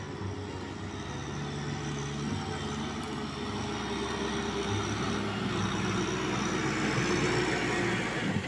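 Farm tractor engine running under load as it pulls a disc plough through the soil. It grows louder as the tractor comes close, then drops away sharply near the end.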